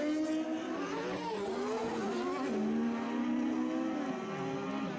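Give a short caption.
Several 1600 cc autocross buggy engines running hard as the cars race on a dirt track, their overlapping notes holding at high revs.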